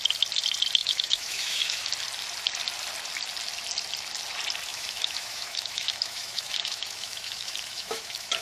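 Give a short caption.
Fish frying in hot coconut oil in a pan.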